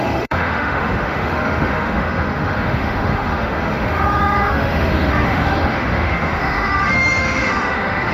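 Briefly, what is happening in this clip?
Motorway traffic noise of tyres and engines.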